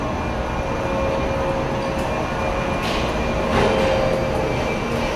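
415 series electric multiple unit pulling slowly out past the platform, with a steady hum and two short, sharp knocks about two and a half and three and a half seconds in.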